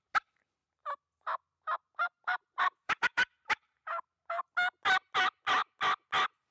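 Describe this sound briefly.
Hand-operated turkey call demonstrating hen talk: three short clucks.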